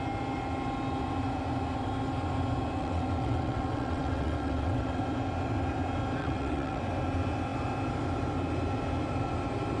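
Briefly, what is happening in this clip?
Jet engine whine and rushing air heard inside a jet's cockpit.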